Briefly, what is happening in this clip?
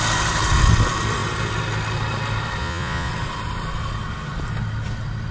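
Electric winch in a pickup bed reeling in its steel cable under load, a steady motor and gear whine over the truck's engine idling.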